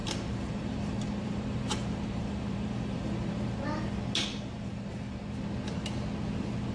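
A low steady hum with a few short, sharp clicks and taps from hands working with tortillas, filling and utensils at the counter, the loudest a single sharp tap about halfway through.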